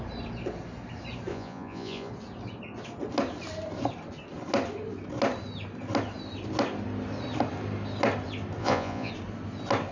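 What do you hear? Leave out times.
Kitchen knife slicing bitter melon on a wooden cutting board.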